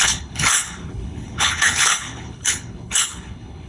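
An AR-style pistol being handled by hand: a series of about seven sharp metallic clicks and clacks from its parts and magazine.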